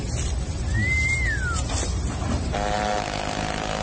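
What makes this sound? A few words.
chainsaw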